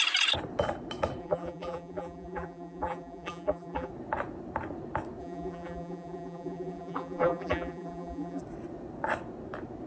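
Light clinks and taps of cutlery on dishes, about two to three a second, with one louder knock about two-thirds of the way through, over a faint steady hum.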